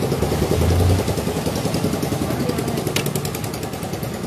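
A vehicle engine idling steadily, a rapid low throb that swells briefly about a second in. A single sharp click comes a little past the middle.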